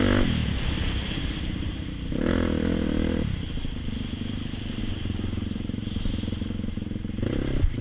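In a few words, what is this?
dirt bike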